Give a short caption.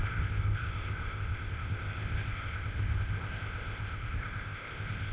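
Speedboat running fast: a steady engine drone mixed with heavy wind buffeting on the microphone and the rush of spray.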